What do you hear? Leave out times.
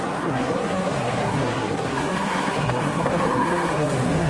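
Engines of several winged Modified speedway race cars running hard in a pack, the pitch rising and falling again and again as the cars accelerate down the straights and lift into the turns.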